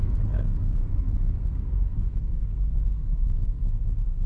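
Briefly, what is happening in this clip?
Car cabin noise while driving: a loud, steady low rumble of road and engine noise.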